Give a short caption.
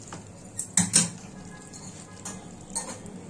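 Metal spoon clinking and scraping against a dish as momo filling is scooped onto wrappers: about a dozen sharp, irregular taps, some in quick pairs.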